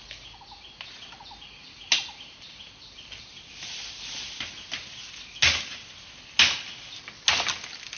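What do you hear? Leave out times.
Dry bamboo leaf litter and twigs crackling and snapping as a person moves through a bamboo thicket.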